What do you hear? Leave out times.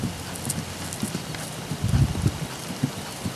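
Hoofbeats of an American Quarter Horse mare trotting and cantering on grass under saddle.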